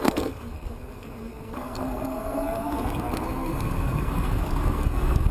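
Electric bike's hub motor whining under power, its pitch rising as the bike speeds up. Wind rumble on the microphone grows louder with the speed in the second half, with a brief rattle just after the start.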